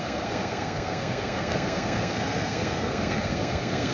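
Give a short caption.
Ocean surf: waves breaking on the reef and washing in over the shore rocks as a steady, unbroken rush.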